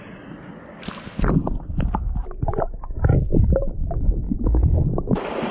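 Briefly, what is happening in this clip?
Muffled, irregular sloshing and thumps of creek water heard with the microphone under the surface.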